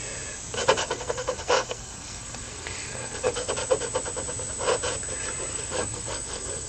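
Fingers rubbing wet acrylic paint into a canvas: faint, soft rubbing strokes at irregular intervals of about a second.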